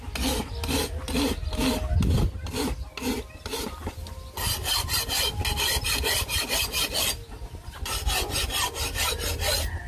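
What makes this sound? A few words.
file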